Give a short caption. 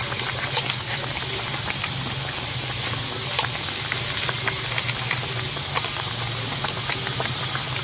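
Knife slicing cucumber and carrot on a wooden cutting board.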